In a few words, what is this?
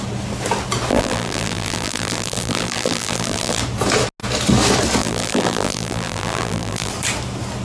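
handling noise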